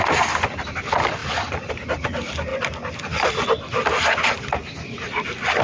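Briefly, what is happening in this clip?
Rottweiler panting hard and fast, close to the microphone, winded from rough play-fighting.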